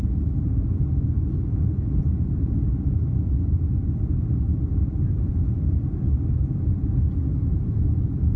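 Steady low rumble inside the cabin of a Boeing 767-300 climbing out after takeoff: its General Electric CF6-80C2 turbofans at climb power and the rush of air over the fuselage, heard from a seat over the wing.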